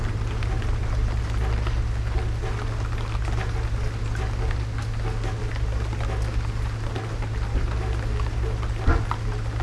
kyoto - scent of rain and honeyed old wood
Kyoto, Kyoto Prefecture, Japan, 31 October 2014, 20:21